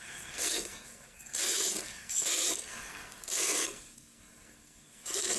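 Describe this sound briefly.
Milk squirting from a Murrah buffalo's teats into a steel bucket of frothy milk during hand milking.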